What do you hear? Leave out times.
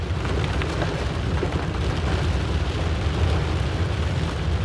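Heavy rain pelting a car's roof and windshield, heard from inside the moving car, with a steady low rumble underneath.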